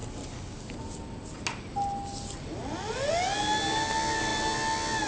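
A few clicks of wiring being connected, then a car windshield wiper motor run through a cheap PWM speed-controller board starts up. Its whine rises in pitch about three seconds in, holds steady, and drops again near the end.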